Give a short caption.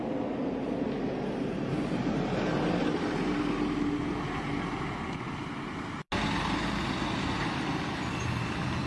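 Road traffic at close range: the engines of a minibus and a truck running as they pass, a steady engine hum over tyre and road noise.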